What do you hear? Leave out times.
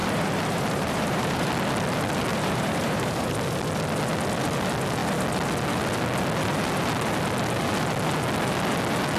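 Helicopter cabin noise in flight.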